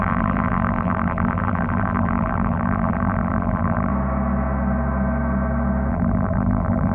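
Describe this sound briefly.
A 38-inch Paiste Earth Year planet gong, tuned to C sharp at about 136 Hz, played with a soft mallet: a dense, sustained wash of ringing tones.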